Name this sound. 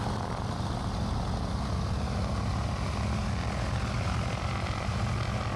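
radial aircraft engine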